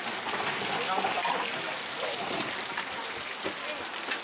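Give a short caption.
Food sizzling on a hot flat-top griddle, with sharp clicks and scrapes of metal spatulas striking the steel plate.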